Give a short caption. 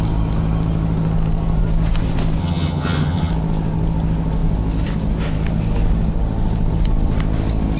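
Steady low engine hum, a motor running at an even speed.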